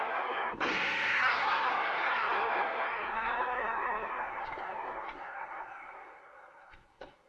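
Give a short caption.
Four gunshots.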